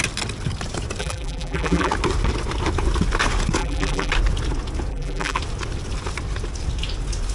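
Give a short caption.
Intermittent scrapes and light taps of a steel pointing trowel working wet mortar in a hole in brickwork.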